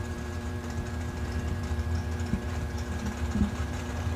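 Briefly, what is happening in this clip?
Drag-racing cars, one a fast door car, idling steadily at the starting line.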